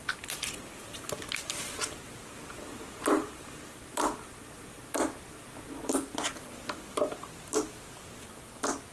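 Pink Flarp noise putty being poked and pressed with the fingertips, giving sharp, sticky pops and clicks about once a second as the fingers push in and pull out.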